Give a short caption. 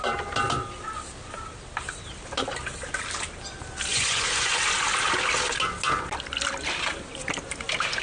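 Fish roe being washed by hand in a steel bowl of water: irregular splashing and trickling as the roe is squeezed and lifted out, with drips and small clicks.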